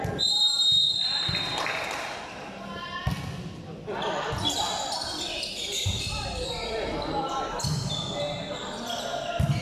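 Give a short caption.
Indoor volleyball match: repeated thuds of the ball being struck, mixed with shouting and cheering from players and spectators that echoes in a large sports hall.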